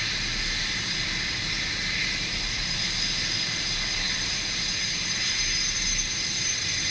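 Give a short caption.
Canadair CT-114 Tutor jets taxiing, their single turbojet engines making a steady, high-pitched whine of several overlapping tones, with a low uneven rumble underneath.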